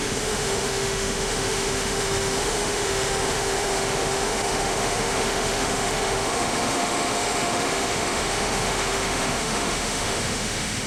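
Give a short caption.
Grass chopper machine running steadily while stalks of grass are fed in and chopped.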